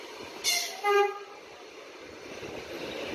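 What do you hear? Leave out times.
ЭП2Д electric multiple unit arriving at a platform.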